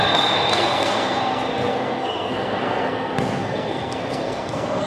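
Echoing sports-hall hubbub: many voices talking at once, with a few scattered knocks.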